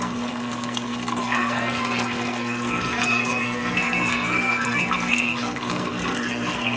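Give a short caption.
Evaporated milk pouring in a thin, steady stream from a can into milk in a metal wok, a continuous liquid trickle over a steady low hum.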